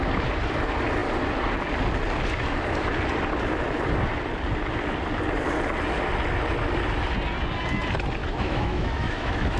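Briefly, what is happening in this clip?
Wind buffeting a bike-mounted action camera's microphone while riding, over the noise of bicycle tyres rolling on a gravel forest road.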